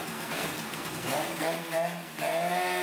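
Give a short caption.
1971 Yamaha CS200 two-stroke twin-cylinder engine running steadily on choke, just started after sitting for years.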